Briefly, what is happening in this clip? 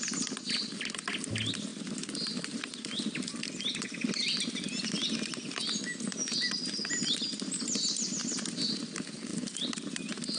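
Wood campfire crackling and popping steadily over a low rush of burning logs. Small birds chirp in the background throughout.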